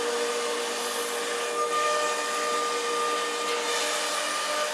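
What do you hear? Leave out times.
A CNC router spindle running at a steady pitch as the bit cuts through melamine sheet, under the steady rush of the dust extraction.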